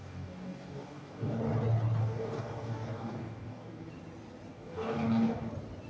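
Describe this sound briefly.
Boat engines running on the river with a steady low hum.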